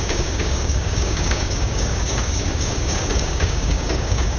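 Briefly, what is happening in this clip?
Freight train of autorack cars rolling past close by: a steady rumble of wheels on rail with clickety-clack over the joints and brief high wheel squeals now and then.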